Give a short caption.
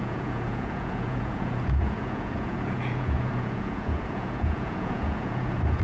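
Steady low electrical hum and background hiss from a home recording setup.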